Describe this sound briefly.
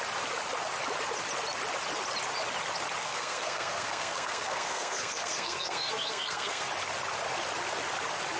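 Steady rushing of water flowing along a small concrete irrigation channel.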